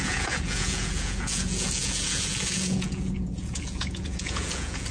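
Scraping and rustling of takeout food packaging being handled, with a sharp click just under half a second in, over a steady low hum in a car cabin.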